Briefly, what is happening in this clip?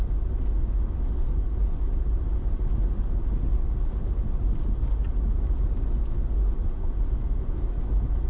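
Vehicle driving slowly on a dirt and gravel road, heard from inside the cab: a steady low rumble of engine and tyres, with a few faint ticks.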